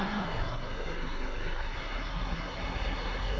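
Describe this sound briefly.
Steady low rumble of a car's engine and running noise in slow traffic, heard from a dashcam inside the car.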